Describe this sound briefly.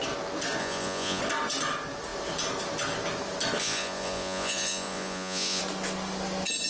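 A hammer striking a steel square tube in a string of sharp metal knocks.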